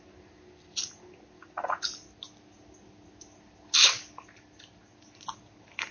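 Wet mouth sounds of a person eating soft ripe fruit: a handful of short slurps and smacks as the flesh is sucked and bitten off a slice held in the fingers, the loudest a little past halfway.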